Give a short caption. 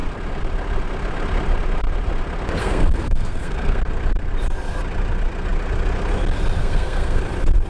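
Recovery truck's engine running steadily under load, a loud continuous low rumble, as its crane boom hauls a stuck motorhome toward the road.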